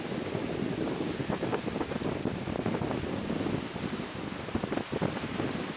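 Surf washing onto a flat sandy beach, with wind buffeting the microphone and many short sharp crackles through it.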